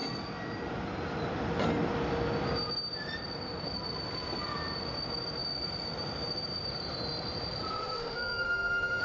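Freight train behind an EH500 electric locomotive rolling slowly, its wheels squealing with several steady high-pitched tones over the rolling noise, with a short knock about one and a half seconds in.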